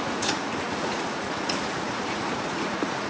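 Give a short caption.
Steady rain-like hiss, with a few faint clicks as fried battered quail eggs are chewed and speared onto a bamboo skewer.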